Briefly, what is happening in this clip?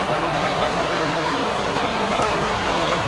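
Vintage Dennis fire engine's engine running steadily.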